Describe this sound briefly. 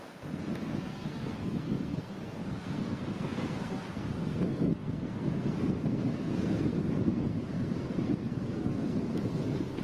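Ocean surf washing over a rocky shore, with wind buffeting the microphone. The sound dips slightly.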